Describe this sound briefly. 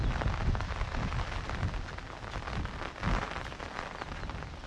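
Rain falling steadily, a continuous hiss, under low rumbles that swell and fade.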